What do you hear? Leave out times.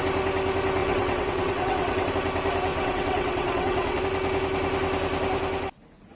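A small ferry boat's inboard engine running steadily and loud, a fast even chugging under a constant hum.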